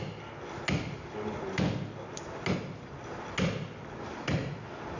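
A heavy butcher's knife chopping through goat meat onto a wooden chopping block: about eight sharp blows, evenly spaced a little under a second apart.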